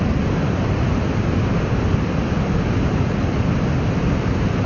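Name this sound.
mudflow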